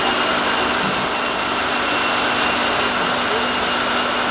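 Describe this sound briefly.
Polyurethane foam-injection machinery running with a loud, steady rushing noise and a constant hum.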